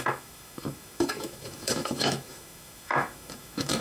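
Small corroded metal parts of a stripped-down G10 air pistol being picked up and set down on a wooden workbench: a string of separate knocks and clinks, the loudest a little after three seconds in.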